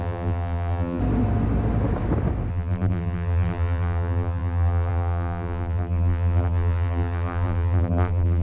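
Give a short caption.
Strong wind buffeting the microphone over the rush of waves and churning white water at a rescue vessel's stern, with the ship's engines droning low and steady underneath.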